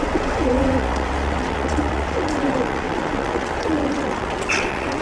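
Bird calls: low cooing notes that repeat about every second and a half, over a steady low hum, with a brief sharper chirp about four seconds in.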